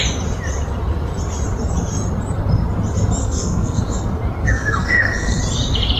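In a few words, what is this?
animal calls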